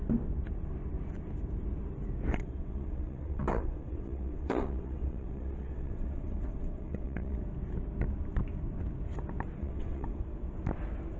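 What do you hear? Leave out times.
Sharp metallic clinks and knocks of tools and hardware against the steel motor base and frame of an air handling unit, five distinct strikes with fainter ticks between, over a steady low machinery hum.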